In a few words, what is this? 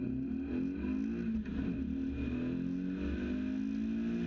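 car engine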